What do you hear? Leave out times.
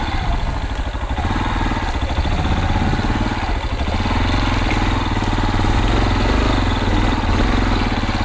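Dirt bike engine running at low speed over rough, rocky ground.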